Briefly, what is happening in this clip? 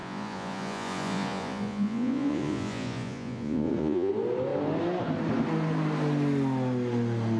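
Lamborghini Aventador's V12 engine, running steadily at low revs.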